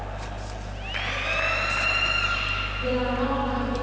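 A long, high whistle-like tone starts about a second in, glides up and then holds for about two seconds. About three seconds in, a lower steady buzzer-like tone sounds as the second technical time-out is signalled at 16 points, over steady sports-hall ambience.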